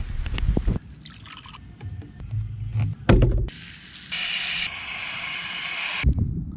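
Hose-end sprayer shooting a steady hissing jet of water for about two and a half seconds from just past the middle, cutting off sharply. Before it come bursts of low rumble and a loud thump.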